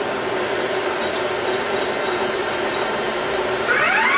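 Okuma Cadet LNC-8C CNC lathe running with a steady machine hum. About four seconds in, a motor whine rises quickly in pitch and levels off into a high steady tone, as the spindle speeds up.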